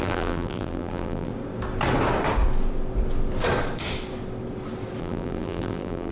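Kitchen handling sounds: a few separate knocks and clunks, the loudest about two seconds in, and the click and swing of a microwave door being pulled open about three and a half seconds in.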